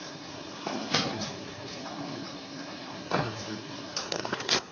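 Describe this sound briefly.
Scattered knocks and bumps of equipment being handled over a steady background hum.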